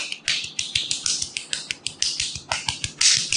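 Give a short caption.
Wooden massage paddle rubbed over oiled skin.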